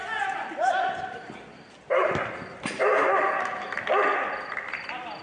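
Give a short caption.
Loud, wordless shouting and calling from players during a five-a-side football match, in several bursts.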